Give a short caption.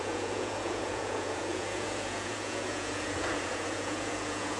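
Hand-held hairdryer running steadily with a low hum, softening the melamine film so it can be peeled off the cabinet door.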